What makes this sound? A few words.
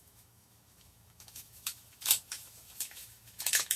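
container handling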